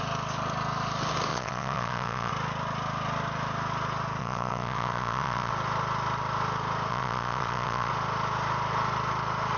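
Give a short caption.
Craftsman riding lawn tractor with a hydrostatic transmission, its engine running steadily as it drives through deep mud.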